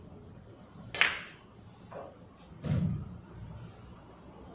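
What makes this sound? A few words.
pool balls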